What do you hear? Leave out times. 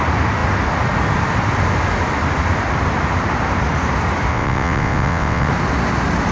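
Road traffic.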